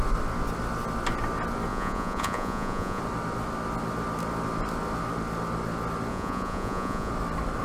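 Outdoor air-conditioner condensing unit running: a steady hum with a faint whine. A few light clicks of tools at the valve ports, most of them near the end.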